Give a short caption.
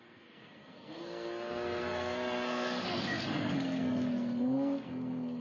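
BMW E36 3 Series rally car passing at speed on a gravel stage. The engine is faint as it approaches and loud as the car slides by with a rush of gravel noise. The pitch drops as it passes.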